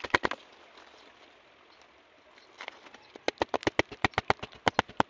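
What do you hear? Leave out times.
A knife blade scraping along a thin cane strip in two fast, chattering runs of clicks.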